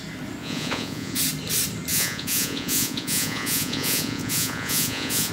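Trigger spray bottle misting water onto hair, pumped rapidly in a steady run of short hissing squirts, about three to four a second, starting about a second in.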